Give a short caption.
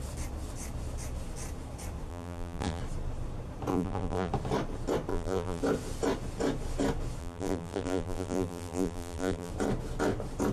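Fabric scissors cutting through adire cloth lying on a tabletop.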